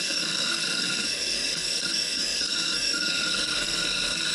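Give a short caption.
Desktop hard drive spinning with a steady whine and irregular seek chatter as the computer shuts down.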